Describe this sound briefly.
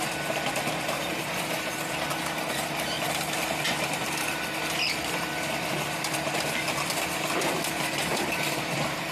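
Valtra T144 tractor's diesel engine running steadily under load as it pulls a Thiérart vineyard plough through the soil. Scattered clicks and knocks come from the earth and stones that the plough throws up.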